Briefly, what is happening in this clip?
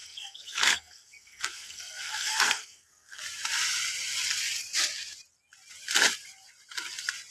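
Ripe, dry wheat stalks being cut by hand with a sickle close to the ground.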